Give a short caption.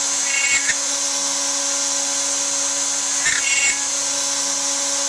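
Homemade CNC router's spindle running with a steady whine while an eighth-inch ball-nose bit carves pine.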